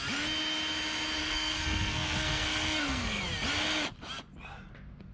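Cordless drill boring into a painted wooden door frame. The motor spins up and runs steadily with a high whine for about three seconds, then winds down. It gives one more short burst about three and a half seconds in.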